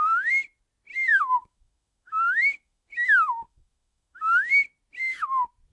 Sound effects > Human sounds and actions
A sound of me whistling up and down multiple times.
down, whistling